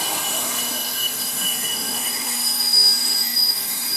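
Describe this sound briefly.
Passenger train cars rolling past close by, their wheels squealing on the rails with steady high-pitched tones over the rumble of the wheels.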